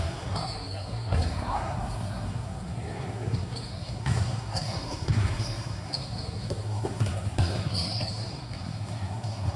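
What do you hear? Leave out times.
Futsal ball being kicked and bouncing on the court.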